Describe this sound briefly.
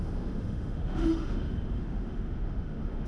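TTC Flexity Outlook streetcar passing on city street tracks, a steady low rumble mixed with street traffic noise.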